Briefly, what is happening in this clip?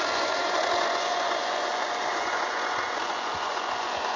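14-inch electric chainsaw running steadily with a high motor whine, its chain cutting into a tree stump with a dense rasping hiss.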